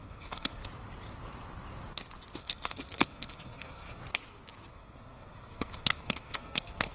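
Irregular sharp clicks and knocks of gravel and small stones shifting on a creek bank while a landed steelhead is held and handled on them, over a steady hiss.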